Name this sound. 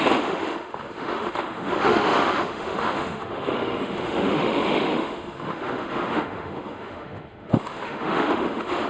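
snowboard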